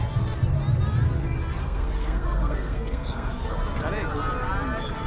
Shatian Rd., Shalu Dist. - Baishatun Matsu Pilgrimage Procession
Baishatun Matsu Pilgrimage Procession, A lot of people, Directing traffic, Whistle sound, Footsteps
Shalu District, Taichung City, Taiwan, 27 February 2017